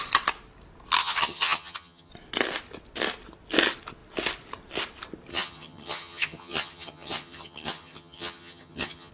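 Close-up crisp crunching and chewing mouth sounds, a sharp crunch roughly every half second, from a woman and a small dog nibbling at each other's lips.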